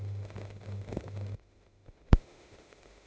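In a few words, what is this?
film soundtrack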